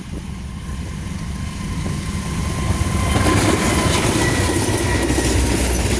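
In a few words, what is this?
train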